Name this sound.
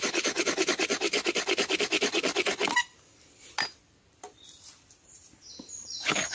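wood rasping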